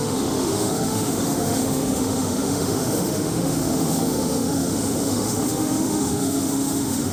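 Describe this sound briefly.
A pack of modified stock cars racing on a paved oval, their engines running together in a loud, steady drone.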